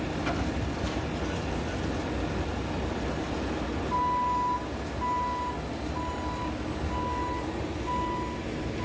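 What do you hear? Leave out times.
Bobcat skid-steer loader's diesel engine running steadily as it tips sand from its raised bucket into HESCO barrier cells.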